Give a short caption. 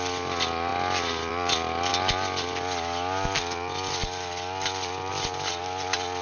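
Backpack brush cutter's small engine running at high revs. Its pitch dips and recovers over and over as the spinning blade cuts through dense undergrowth and woody tree saplings, with frequent sharp ticks as the blade strikes stems.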